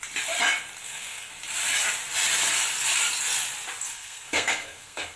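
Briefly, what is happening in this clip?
Hot ghee with fried coconut, cashews, almonds and raisins tipped from a small pan into simmering payasam, sizzling as it hits the liquid, with scrapes and clinks of metal against the pan.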